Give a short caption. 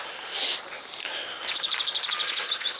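Dog digging and snuffling with its nose in a hole in garden soil, making short scrapes and sniffs.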